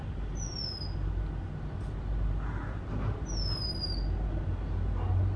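Female oriental magpie robin giving two high whistled notes, each sliding downward, about three seconds apart, over a steady low rumble.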